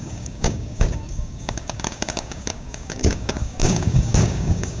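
Aerial fireworks shells bursting. Sharp booms come about half a second in and at one second, then a spell of small rapid crackling pops, then three more loud booms in quick succession near the four-second mark.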